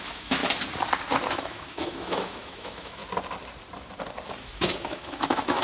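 Irregular scuffs and scrapes of a person shuffling through a narrow rock tunnel, boots and body brushing gravel and rock, in short bursts with a boxed-in sound; a busier cluster of scuffs comes near the end.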